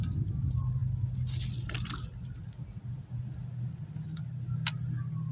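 Metal ID tags on a small dog's collar jingling in a few short bursts as the dog moves on its leash, over a faint steady low hum.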